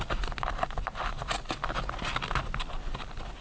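Fingers flicking through a tightly packed stack of vintage paper scraps and cards in a box: a quick run of papery clicks and rustling, with two sharper snaps about half a second in.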